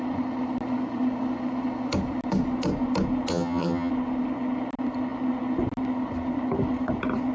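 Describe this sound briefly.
Claw hammer striking pliers that grip a stainless steel cable railing end fitting, driving it through the hole in a wooden deck post.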